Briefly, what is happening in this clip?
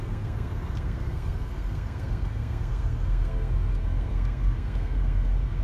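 Car driving slowly, heard from inside the cabin.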